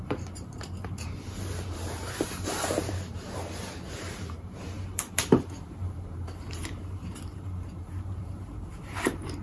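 Soft fleece blanket rustling and dragging as a Shiba Inu puppy clings to it and tugs at it, with a few sharp taps about five seconds in and again near the end.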